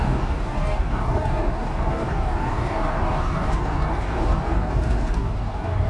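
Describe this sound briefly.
Steady driving noise inside the cab of a 1970 Chevrolet truck cruising at freeway speed: a continuous low engine drone and road rumble.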